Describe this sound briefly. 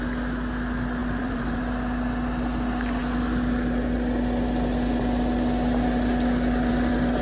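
Mahindra Scorpio N's 2.2-litre diesel engine running at low, steady revs as the SUV crawls along a dirt track, growing gradually louder as it approaches.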